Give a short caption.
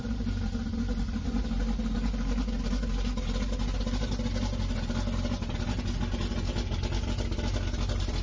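1972 Chevy C10's 454 big-block V8, fitted with a COMP Cams Thumpr hydraulic roller cam, running steadily as the truck is driven away and back.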